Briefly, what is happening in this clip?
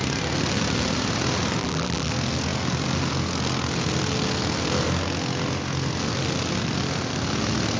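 Several riding lawn mower engines running at once in a steady, overlapping drone.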